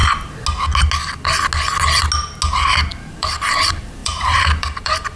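A metal spoon stirring a thick, milky face-mask mixture in a bowl, scraping and clicking against the bowl's sides at an irregular pace.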